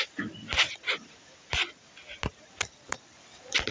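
Sharp, irregular taps of a fingertip on a smartphone's touchscreen while scrolling and selecting, about six clicks spread unevenly, with a brief hiss at the start.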